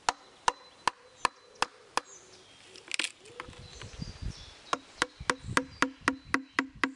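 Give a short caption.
Steel knife blade hacking into wood, a series of sharp irregular knocks as chips split off.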